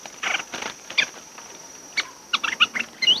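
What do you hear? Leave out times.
Bulbuls calling in short, sharp chirps with quick rising and falling notes, many in a row and coming in clusters, over a steady high insect whine.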